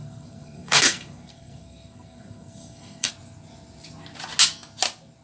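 Toy foam dart blaster firing once with a sharp snap about half a second in, followed by four shorter plastic clicks as the blaster is hand-primed for the next shot.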